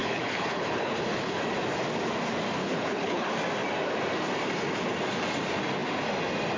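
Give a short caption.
Freight train cars rolling past close by: steel wheels running on the rails in a steady, loud noise that does not change for the whole stretch.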